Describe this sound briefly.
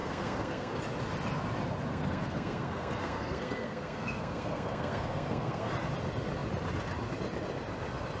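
Double-stack intermodal freight train rolling past close by: a loud, steady rumble and rattle of the container well cars' steel wheels on the rails.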